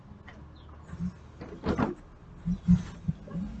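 Low male voices murmuring: short low hums and a breathy sound, with a longer 'mm' near the end.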